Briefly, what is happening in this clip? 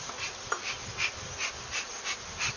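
Honeybees buzzing around an open hive, with scattered short clicks and knocks throughout.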